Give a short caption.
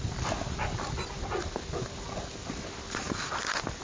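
A dog panting in short rapid breaths close by, in clusters, over the thumps and rustle of quick footsteps on a dirt forest trail.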